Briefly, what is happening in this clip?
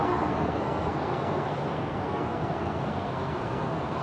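Steady hum of road traffic, a continuous wash of vehicle and tyre noise.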